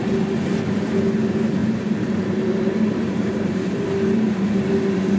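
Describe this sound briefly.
Freight cars of a CSX train, mostly tank cars with some flatcars, rolling steadily past on the rails with a continuous rumble.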